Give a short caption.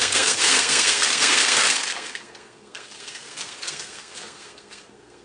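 Newspaper wrapping being torn and crumpled off an object by hand.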